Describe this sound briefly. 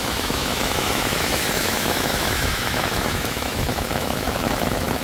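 Heavy rain falling steadily, an even hiss of rain on hard surfaces.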